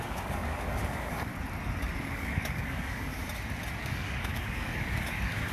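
Wind rushing over the microphone of a camera carried on a moving bicycle: a steady low rumble with a hiss above it.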